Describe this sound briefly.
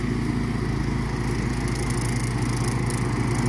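Howard Price Turfblazer 48-inch walk-behind mower's engine running steadily under load while its blades cut grass.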